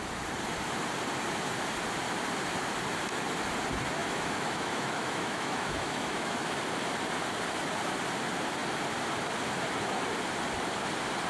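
The Nive river rushing: a steady, even rush of flowing water.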